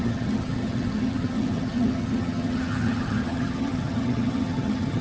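Steady low machine hum with a constant drone and a faint pulsing rumble beneath it.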